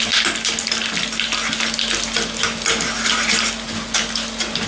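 Mustard seeds and curry leaves sizzling and crackling in hot ghee in a small pan, with dense popping over a steady hiss, as a spoon stirs the tempering.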